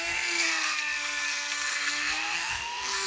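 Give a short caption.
A high-speed rotary bit in a small table cuts the edge of a carbon-fibre plate with a whining, grinding sound.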